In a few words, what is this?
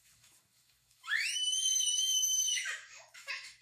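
child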